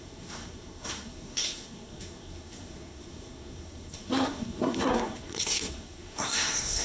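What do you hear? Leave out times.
Steady low room hum.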